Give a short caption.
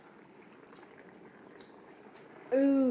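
Dry ice bubbling in a bowl of warm soapy water beneath a swelling soap-film dome, a faint, steady bubbling.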